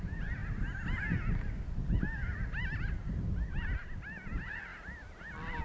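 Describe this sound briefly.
A flock of birds calling.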